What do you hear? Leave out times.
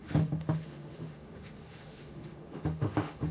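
Silicone spatula mixing crushed Oreo crumbs and condensed milk into a stiff dough in a glass bowl.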